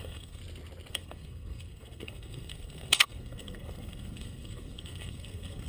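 A mountain bike rolling down a dirt singletrack, its tyres crunching over gravel and leaves with a steady low rumble and rattle, picked up by a camera on the handlebars. A sharp double clack sounds about three seconds in.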